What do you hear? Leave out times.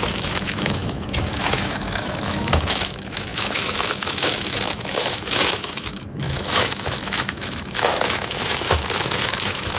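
Thin clear plastic wrapping on a new laptop crinkling and rustling as it is handled and pulled off.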